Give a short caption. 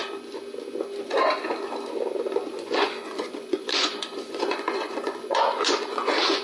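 Cardboard toy box and its plastic packaging being handled and opened: irregular rustling, scraping and crinkling.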